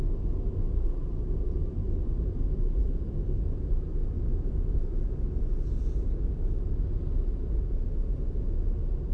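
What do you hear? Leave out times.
Steady low rumble of a car's engine and tyres heard from inside the cabin while driving.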